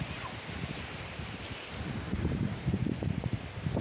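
Wind buffeting a phone microphone in irregular gusts, strongest in the low range.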